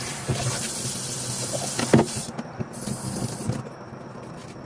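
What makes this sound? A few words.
knife chopping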